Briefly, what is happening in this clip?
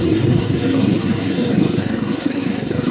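Motorcycle engine running at low speed in city traffic, heard from the rider's seat.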